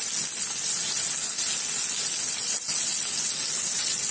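Two rava-coated stuffed pomfrets sizzling steadily in hot oil in an iron pan, fried over a low flame.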